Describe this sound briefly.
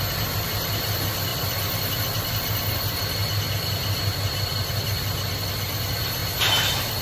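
EMD SW1500 switcher locomotive's 12-cylinder diesel running steadily with a low rumble as it pulls a cut of tank cars at low speed.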